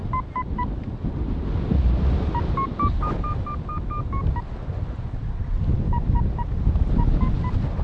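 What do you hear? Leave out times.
Paragliding variometer beeping in strings of short tones whose pitch rises and falls in slow arcs, the sign of the glider climbing in lift, over heavy wind noise on the microphone that swells in gusts.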